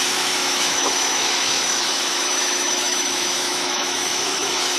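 Greenworks 1700 PSI electric pressure washer running under load while its wand sprays water onto a car, a steady high motor whine over the hiss of the water spray.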